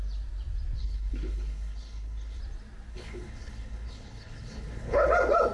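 A dog barking about four times in quick succession near the end, over a steady low rumble and faint bird chirps.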